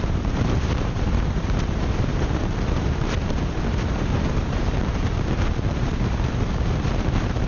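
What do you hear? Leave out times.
Aquarium filter and bubbling tank water making a steady rushing, rumbling noise, with a few faint clicks.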